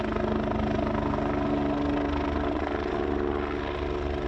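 Military helicopter flying overhead: a steady rotor beat with a steady turbine whine.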